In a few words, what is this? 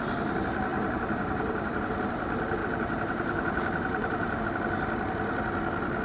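outboard motor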